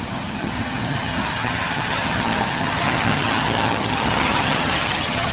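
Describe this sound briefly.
Traffic on a wet street: passing vehicles' tyre hiss swells and fades several times.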